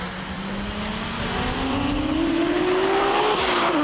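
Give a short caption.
Sports car accelerating hard away, its engine revving up through the gears.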